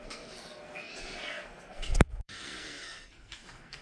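Domestic cat meowing: one drawn-out, arching call about a second in. Just after two seconds comes a loud short knock, the loudest sound.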